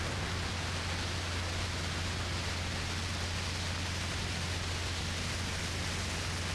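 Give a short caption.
Robinson R22 helicopter in steady flight, heard through wind blowing over an exposed arm-mounted GoPro: loud, even wind rush over a constant low drone from the rotor and engine.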